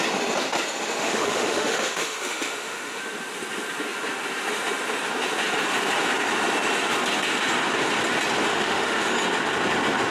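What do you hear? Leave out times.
R68A subway train rolling slowly along the platform.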